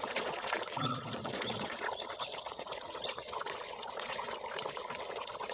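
A bird repeating a short, high, falling chirp about twice a second, over a steady wash of running water. Near the start a steel ladle clinks twice against the cooking pot as thick crab gravy is spooned out.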